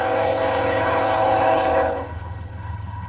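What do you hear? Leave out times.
BNSF diesel freight locomotives rumbling as they approach and pass, sounding a multi-note air horn: two long blasts and a short one, the opening of the grade-crossing horn signal.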